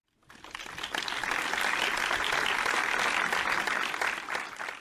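Applause from an audience: many hands clapping. It builds up from about half a second in and cuts off abruptly at the end.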